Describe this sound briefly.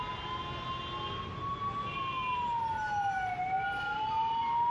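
A siren wailing.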